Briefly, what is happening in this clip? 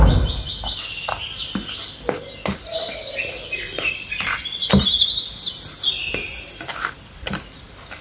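Birds chirping in the background while a wooden spoon stirs and scrapes wet dough in a ceramic bowl.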